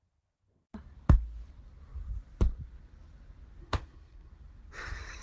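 A hand and a dog's paw slapping down on a padded stool: three sharp thumps about 1.3 seconds apart, after a second of silence. A steady hiss starts near the end.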